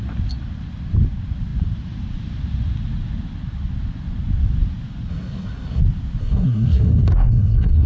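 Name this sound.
wind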